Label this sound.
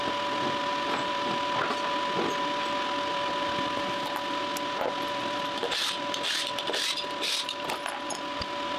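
angle grinder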